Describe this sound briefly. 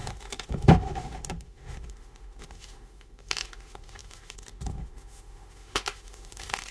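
Dyed gym chalk blocks crushed and crumbled by hand: a run of dry crunches and crackles with powdery crumbling.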